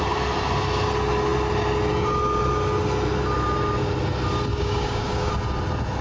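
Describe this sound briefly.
Bobcat skid steer's diesel engine running steadily while its hydraulic hopper broom sweeps loose asphalt millings.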